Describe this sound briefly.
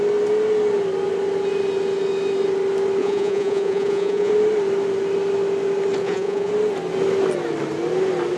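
Hitachi Zaxis 200-5G excavator running with a steady whine from its diesel engine and hydraulics as the boom and bucket move out to grab a log.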